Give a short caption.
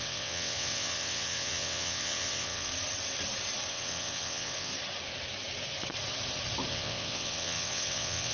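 Chicken and spice masala frying in oil in a pot.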